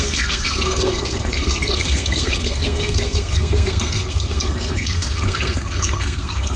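Liquor pouring from a glass bottle through a funnel into a flask: a steady pour.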